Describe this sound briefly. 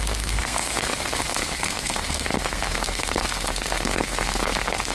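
Steady rain falling in forest, a constant hiss.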